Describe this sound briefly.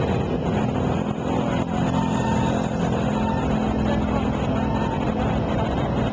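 Loud, steady road noise with the wavering hum of motor vehicle engines and a low rumble.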